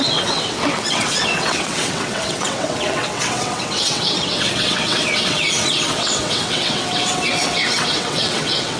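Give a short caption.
Birds chirping faintly.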